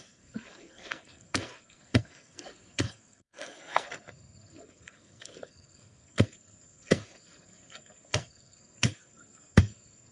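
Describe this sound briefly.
Machete chopping through woody brush and sapling stems.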